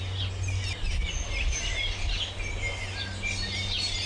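Several small songbirds chirping and trilling, over a steady low rumble with a few soft thumps about a second in.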